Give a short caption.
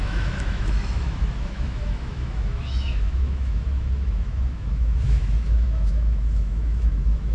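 A cat, likely a kitten, giving a few short high-pitched meows.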